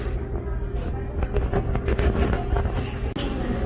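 Coffee-shop room noise: a steady low hum with scattered light clicks and knocks, and indistinct voices in the background.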